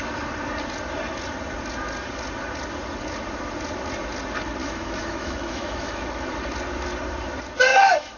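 Sirens and horns sounding together in a steady, many-toned chord, the kind of mass sounding that marks a nationwide mourning observance for earthquake victims. A louder short blast with a falling pitch comes near the end, then the sound cuts off abruptly to near quiet.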